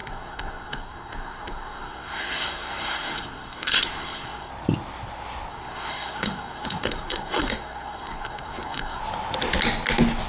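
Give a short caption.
Scattered small clicks and taps of a .22 rifle's box magazine being handled.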